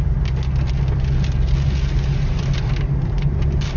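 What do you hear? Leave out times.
Inside a car driving in rain: a steady low drone of engine and road noise.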